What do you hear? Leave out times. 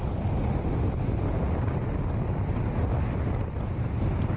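Car driving at speed: a steady rush of wind over the microphone with road and tyre noise, and a faint steady high whine underneath.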